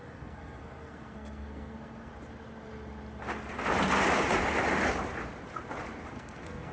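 Large excavator's diesel engine running steadily as it demolishes an old wooden barn. About halfway through, a loud rush of noise lasting about a second and a half rises over the engine.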